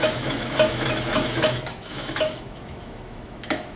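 Vintage Sears Kenmore sewing machine stitching through two layers of denim, freshly overhauled and running quietly: a steady motor hum with a regular knock from the needle strokes, about three or four a second. It stops about two and a half seconds in, and a single click follows about a second later.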